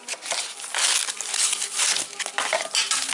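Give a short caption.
Polyethylene foam packing insert and cardboard box scraping and rustling as the insert is pulled out of the box, with plastic wrap crinkling. The sound comes as a quick, irregular run of scrapes and crackles.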